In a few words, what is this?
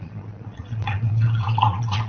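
pouring water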